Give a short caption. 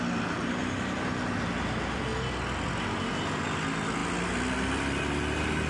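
Busy city road traffic: a nearby vehicle engine revving up and dropping back again and again as it changes gear, with short horn toots a few times.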